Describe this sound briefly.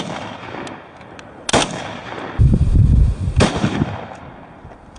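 Six rifle shots.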